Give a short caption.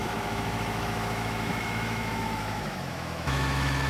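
Compact tractor engine running steadily as it drives with a log in the front-loader bucket.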